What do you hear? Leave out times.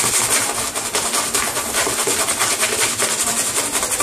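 Omega boar-bristle shaving brush scrubbing shaving cream into a lather directly on a stubbled, bearded face, a fast, crackly bristly swishing.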